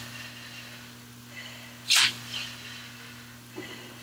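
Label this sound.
breathing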